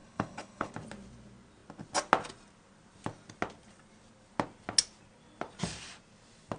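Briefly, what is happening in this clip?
Metal bench scraper chopping down through a roll of soft dough and knocking on a wooden board: a run of sharp, uneven taps.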